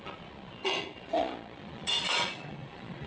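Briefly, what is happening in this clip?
Stainless steel cooking vessels and utensils being handled: a series of sharp metallic clinks and clanks, each with a short ring.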